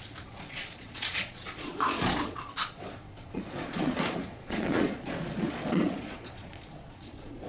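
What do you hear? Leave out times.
Crinkling and tearing of a sweet wrapper being picked open by hand, in irregular faint crackles.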